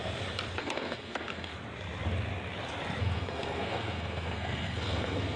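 Skateboard wheels rolling on smooth concrete, a steady low rumble. Several sharp clacks come in the first second and a half.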